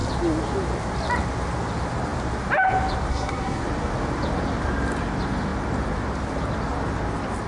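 A single short dog bark about two and a half seconds in, over steady background noise.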